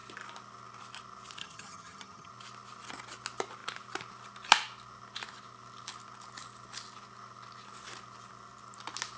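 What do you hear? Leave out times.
Paper and card packaging of a battery blister card being torn and peeled open, with scattered crackles and clicks of paper and plastic.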